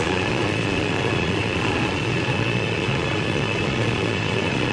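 Belt conveyors of an in-motion checkweigher starting with a click and then running steadily, a motor hum with a high whine, as they carry a cardboard box across the scale.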